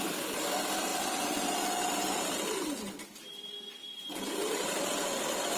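Sewing machine stitching in two runs, each speeding up and then slowing to a stop, with a pause of about a second and a half between them.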